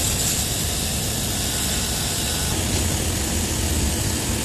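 Steady machine-shop background noise: a low hum with an even hiss, the running noise of the CNC machining centre and shop around it while the spindle stands still.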